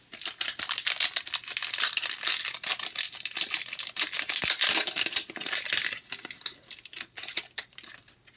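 Foil wrapper of an Upper Deck Series 2 hockey card pack crinkling and tearing as it is ripped open: a dense run of crackles that stops about eight seconds in.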